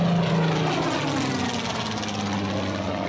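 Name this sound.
propeller aircraft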